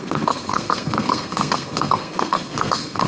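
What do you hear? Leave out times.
Hooves of a ridden horse clip-clopping in a steady, even rhythm.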